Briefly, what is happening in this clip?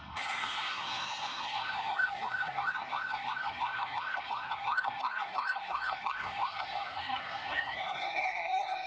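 Emergency-vehicle sirens sounding loudly, mostly in a fast yelp that rises and falls over and over.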